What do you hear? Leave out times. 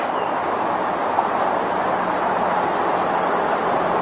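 Steady urban background noise.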